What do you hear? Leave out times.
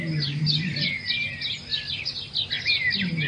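A dense chorus of small birds chirping.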